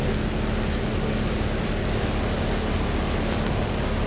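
Cessna 182's piston engine and propeller running steadily in flight, heard from inside the cabin as a constant hum with a steady low tone under rushing air noise.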